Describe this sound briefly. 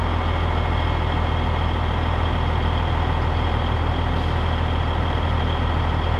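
Caterpillar 3406B diesel in a Peterbilt 362 cabover idling steadily soon after starting.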